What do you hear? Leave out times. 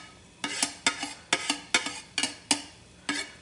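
A plate tapped and scraped over a nonstick frying pan to knock the last ground spices into it.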